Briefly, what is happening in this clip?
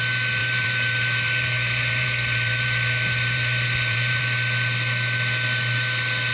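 CNC router spindle running steadily with a high, constant whine while its bit mills through a plastic sheet, over a steady hiss and a low hum.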